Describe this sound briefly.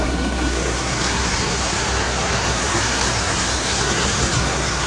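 Airport apron noise: a steady engine hum under an even high hiss, as a baggage belt loader runs and carries a scooter up its conveyor.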